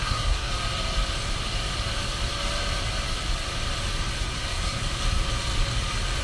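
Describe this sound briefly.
Steady outdoor background: wind rumbling on the microphone under a faint, slightly wavering motor hum.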